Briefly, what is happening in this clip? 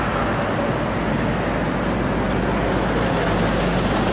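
Twin turbofan engines of a Comac ARJ21-700 jet running at low taxi power as it turns onto the runway.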